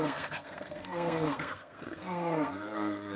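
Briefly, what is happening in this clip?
Brown bears roaring and growling as they fight.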